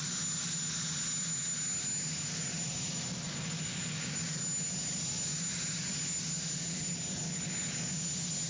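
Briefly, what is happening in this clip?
Marine One, a Sikorsky VH-3D Sea King helicopter, sitting on the ground with its turbine engines running: a steady engine noise with a constant high-pitched turbine whine.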